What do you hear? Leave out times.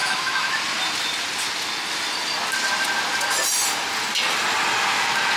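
Busy street noise.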